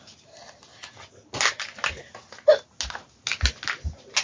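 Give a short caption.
Scattered light knocks, taps and rustles of a person moving about and handling things close to the phone.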